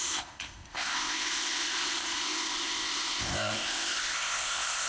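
Hitachi 12V cordless drill driver running with no load at a steady pitch. It cuts out with a click about half a second in, starts again about a second in, and runs evenly and smoothly.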